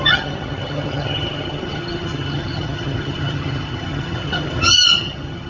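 A parakeet calling: a short call right at the start, then one loud, harsh screech about four and a half seconds in, over a steady low background rumble.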